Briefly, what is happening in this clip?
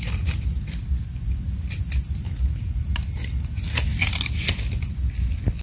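A steady, high, thin insect drone.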